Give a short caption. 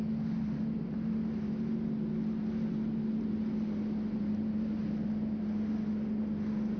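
Sea-Doo personal watercraft engine running under way, with wind noise on the microphone.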